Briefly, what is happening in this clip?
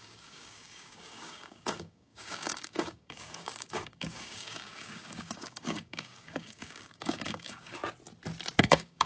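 Hands working slime: a soft, steady fizzing squish as bubbly slime is stirred in a bowl.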